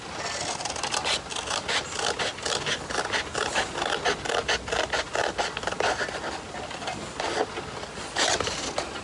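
Scissors snipping through a sheet of paper: a quick run of short snips for several seconds, then a couple of single, louder cuts near the end.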